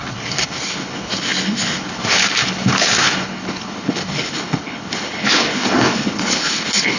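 Chewing and wet mouth smacks from a mouthful of turkey and lettuce wrap, a few sharp crunchy clicks among them, the loudest about three seconds in.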